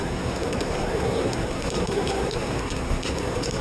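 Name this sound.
underwater clicks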